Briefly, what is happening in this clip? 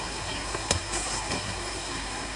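Tawny owls calling in the nest box during a feeding.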